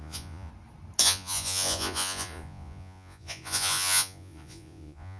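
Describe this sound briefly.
Adhesive liners and protective film being peeled off a replacement iPad Air digitizer glass, heard as several short stretches of tearing, scratchy noise. A low steady hum runs underneath.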